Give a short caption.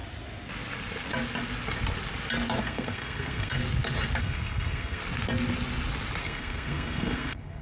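Food sizzling in a large metal pot as it is stirred with a metal ladle, with repeated sharp clinks of the ladle against the pot.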